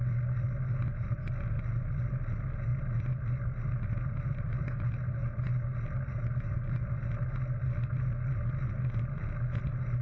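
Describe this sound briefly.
Mountain bike rolling steadily along a gravel track, heard through a GoPro HERO 3: a constant low rumble of tyres and riding noise.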